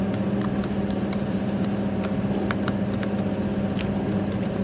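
Computer keyboard being typed on: light, irregular key clicks as a word is entered, over a steady low hum.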